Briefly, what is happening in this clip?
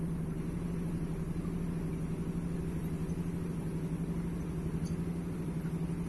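A machine running steadily with an even low hum.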